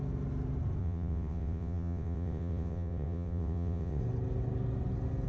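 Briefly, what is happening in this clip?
Built Chevrolet Camaro's engine with an aftermarket cam, heard from inside the cabin.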